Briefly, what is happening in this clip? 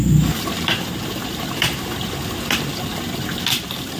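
A hooked fish splashing at the pond's surface while being played in.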